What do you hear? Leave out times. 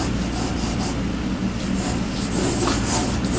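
Graphite pencil sketching on drawing paper: many short, scratchy strokes in quick, irregular succession.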